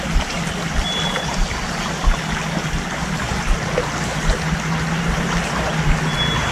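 A small creek running over shallow riffles: a steady soft rush of water. Two brief high peeps sound over it, about five seconds apart.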